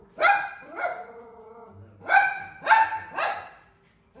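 Toy poodle barking in short, sharp barks at a caribou on the television: two barks near the start, a quick run of three from about two seconds in, and another starting at the very end.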